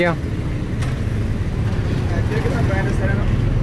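Street traffic: a steady low rumble of motorcycle and other vehicle engines, with faint voices in the background.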